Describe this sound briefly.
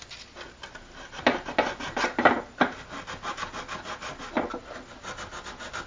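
Small sanding block rubbed back and forth along the edge of a thin laser-cut wooden part.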